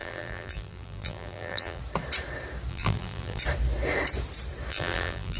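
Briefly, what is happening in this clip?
Pinky mouse squeaking.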